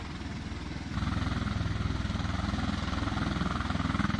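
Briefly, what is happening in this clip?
V-22 Osprey tiltrotor's rotors and engines, a steady heavy drone with a beating rotor pulse.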